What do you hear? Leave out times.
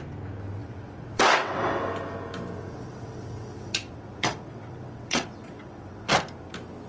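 High-voltage capacitor bank discharging into a CRT monitor circuit board.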